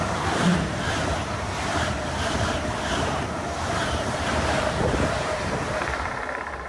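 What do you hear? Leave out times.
DB ICE high-speed train running through a station close by.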